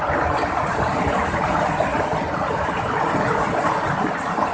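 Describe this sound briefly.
Fast-flowing river water rushing and churning around a tree trunk, a steady noise.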